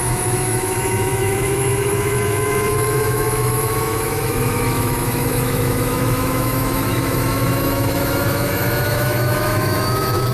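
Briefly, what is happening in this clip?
MD520N NOTAR helicopter's Rolls-Royce (Allison) 250 turboshaft engine winding up after light-off, heard from inside the cockpit. A whine rises slowly and steadily in pitch over a steady low hum as the engine accelerates toward ground idle.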